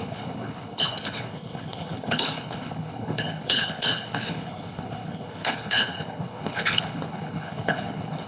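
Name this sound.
spoon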